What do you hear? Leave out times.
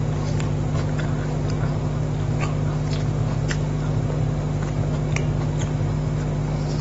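A person chewing a mouthful of sandwich close to the microphone: irregular small crunches and wet mouth clicks, over a steady low hum.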